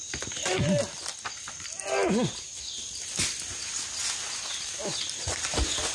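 Two short, strained groans of effort that fall in pitch, about a half and two seconds in, from men prying at and shoving a rotten tree stump with a wooden pole. Scattered knocks from the work, with a heavier thud near the end.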